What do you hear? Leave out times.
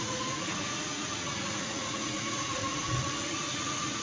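Steady machine drone filling a large hall.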